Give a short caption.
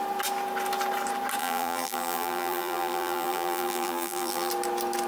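Scattered light clicks of small wooden hinge pieces and dowels knocking together as they are assembled and swung, over a faint steady hum.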